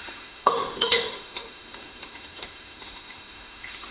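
Thin, watery paste being poured into a pan of hot spiced oil, setting off a soft, steady sizzle. About half a second in there are two sharp clinks of utensils, with a short ring after each.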